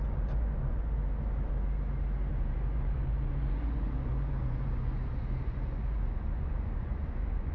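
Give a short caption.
Car driving at a steady speed: a continuous low drone of engine and tyre noise.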